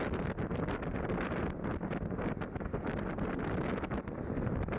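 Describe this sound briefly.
Wind buffeting the microphone of a vehicle moving at speed, over a steady rush of road and engine noise, loud and unbroken.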